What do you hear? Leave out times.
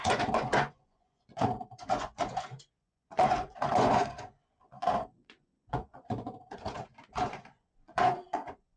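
Plastic parts frames (sprues) of a robot arm kit being handled and set down on a table, clattering and tapping in bursts with short pauses, with denser rattling as the sheets are shuffled around.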